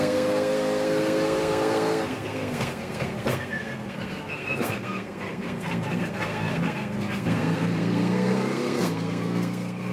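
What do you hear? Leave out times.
Mercedes-AMG GT4's twin-turbo V8 heard from the cockpit at full throttle, rising in pitch.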